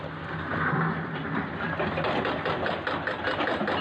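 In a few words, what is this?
hydraulic breaker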